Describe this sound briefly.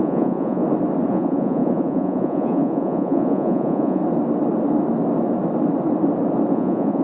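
Steady cabin noise of a Southwest Boeing 737 in its climb after takeoff: an even, unchanging rush of engine and airflow noise inside the cabin.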